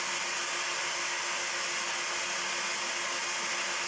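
Steady, even hiss with a faint low hum underneath and no other events.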